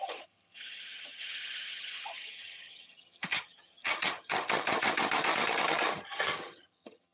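Hammer striking at the corner of a wooden sand-sieve frame, fixing the wire mesh. A steady hiss comes first, then two sharp knocks, then a fast, even run of light taps, about eight a second, for two seconds.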